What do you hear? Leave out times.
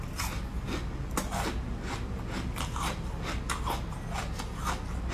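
Close-up biting and crunching of a piece of sweet coloured ice, with chewing in between: a dense run of sharp crackles, a few of them louder.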